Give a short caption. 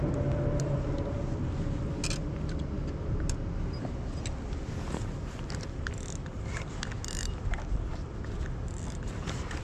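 Fishing tackle being handled, with scattered light clicks and rattles, over a steady low rumble.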